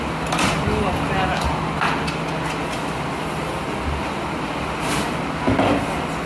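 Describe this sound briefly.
Steady whir of an electric box fan with a low motor hum, broken by several sharp knocks.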